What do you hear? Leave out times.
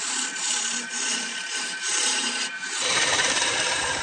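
Gouge cutting into jackfruit wood spinning on a wood lathe: a continuous scraping, shaving sound as curls of wood peel off.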